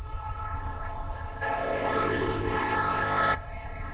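Steam locomotive: a low rumble fading in under its whistle. The whistle blows loudest for about two seconds, starting about a second in, then cuts off suddenly.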